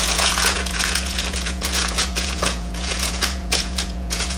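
Aluminum foil crinkling and crackling as it is crimped and pressed by hand around the outside of a cheesecake pan, in irregular crackles that thin out near the end.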